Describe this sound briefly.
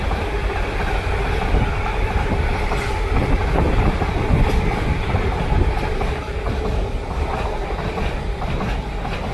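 Freightliner Class 66 diesel locomotive (EMD two-stroke V12) hauling a container freight train past.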